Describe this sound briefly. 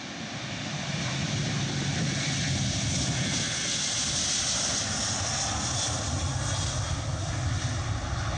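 Airbus A330's twin jet engines at takeoff thrust as it rolls, lifts off and climbs away.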